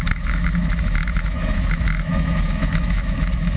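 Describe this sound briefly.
Steady low rumble of wind and road noise on a bicycle-mounted camera while riding along a road beside passing traffic.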